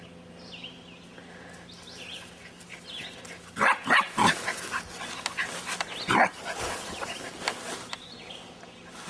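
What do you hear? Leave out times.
Karelian Bear Dog puppy growling and barking in short bursts.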